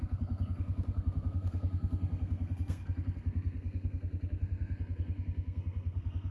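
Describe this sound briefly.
Polaris Ranger 570 UTV's single-cylinder engine idling with a steady, even pulsing beat.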